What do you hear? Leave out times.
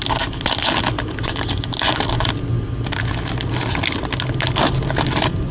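Wrapper of a Panini Flux basketball card pack being torn open and crinkled by hand, in irregular bursts of crackling.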